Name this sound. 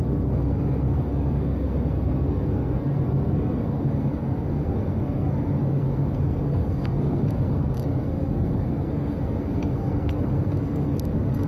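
car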